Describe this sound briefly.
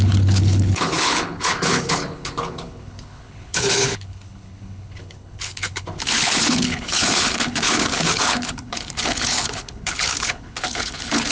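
Irregular clinks, knocks and clatter of hard objects, likely metal, being handled.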